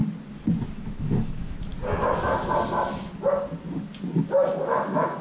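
A dog making high calls: one long call about two seconds in, then several shorter ones. There are a few soft knocks early on.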